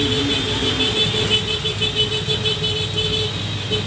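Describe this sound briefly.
A convoy of motorcycles and scooters riding together, engines running, with horns sounding over and over above the engine noise.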